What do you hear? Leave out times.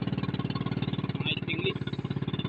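Small motorboat's engine running steadily at cruising speed, a rapid even chugging of firing pulses.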